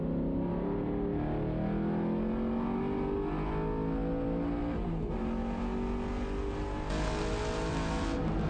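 LS7 V8 of a 1971 Camaro accelerating hard, heard from inside the cabin: the engine note climbs steadily, drops sharply at an upshift about five and a half seconds in, then climbs again. A burst of hiss lasting about a second comes near the end.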